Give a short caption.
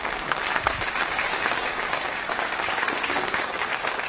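Crowd applauding steadily.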